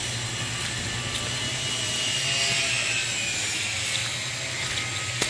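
A steady low motor hum, with a faint thin high whine above it and a single sharp click about five and a half seconds in.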